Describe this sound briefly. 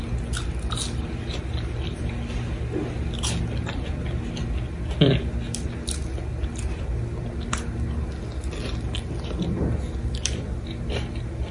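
Close-up chewing and biting of a crispy fried chicken sandwich, Popeyes' spicy chicken sandwich, with scattered crunches and crackles of the fried breading.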